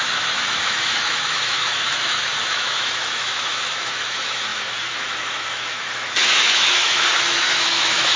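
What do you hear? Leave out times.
HO scale DC-powered model trains running on track: a steady whir and rattle from the locomotive motors and wheels on the rails.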